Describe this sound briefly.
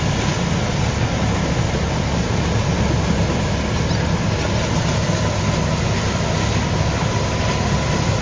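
Great Lakes freighter Herbert C. Jackson passing close by: a steady low rumble of its engine and propeller, with a faint steady hum above it.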